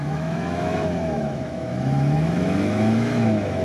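Off-road 4x4 engine revving under load, its pitch rising and falling, while a vehicle bogged in deep mud is pulled out on a tow line.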